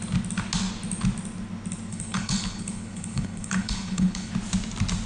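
Computer keyboard and mouse clicks tapping irregularly as shortcuts are pressed, over a steady low hum.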